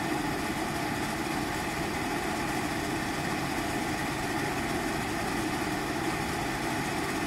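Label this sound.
extractor fan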